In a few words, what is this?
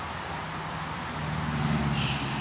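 car door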